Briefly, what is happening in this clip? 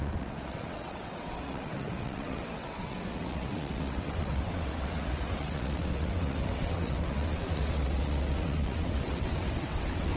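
City traffic noise from wet roads and an elevated expressway, a steady hiss and rumble.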